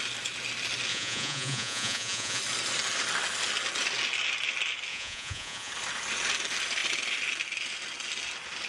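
Battery-powered TrackMaster toy train engine (Whiff) running, its small electric motor and plastic gears making a steady rattling buzz, with two dull thumps, one about halfway and one near the end.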